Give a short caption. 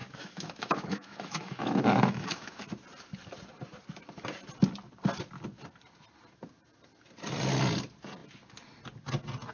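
Packing tape being cut and peeled off a cardboard box.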